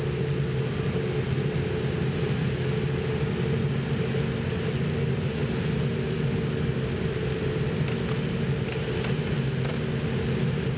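A pack of superbike engines running together at low, steady revs as the field rolls off for the warm-up lap, with no sharp revving.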